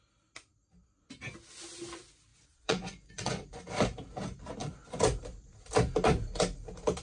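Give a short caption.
A long sheet-metal strip being handled and fitted along a metal door threshold: a soft scrape.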